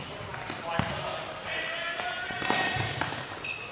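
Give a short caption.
Futsal ball being kicked and bouncing on an indoor court, a few sharp knocks scattered through, under players' shouts and calls.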